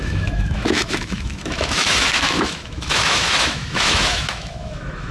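Rustling of freshly cut longan branches and leaves in three bursts, with sharp snaps of twigs. The loudest snap comes about a second in.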